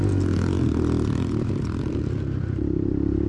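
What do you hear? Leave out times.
Pit bike engine running steadily under way, with wind rushing over the microphone.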